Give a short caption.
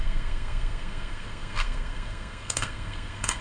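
Four separate clicks of a computer mouse, with pauses between them.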